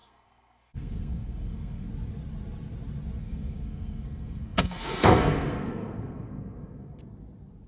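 AR-15 rifle firing .223 Remington in an indoor range: two shots about half a second apart, the second the louder, its report ringing on and dying away over a couple of seconds. Under them runs a steady low rumble of room noise.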